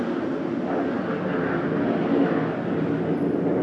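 A steady rumble of passing vehicle noise.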